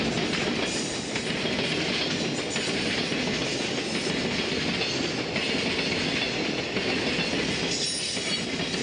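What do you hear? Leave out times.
Container freight train wagons rolling past close by: a steady rumble of steel wheels on the rails, with repeated clickety-clack as the wheelsets cross the rail joints.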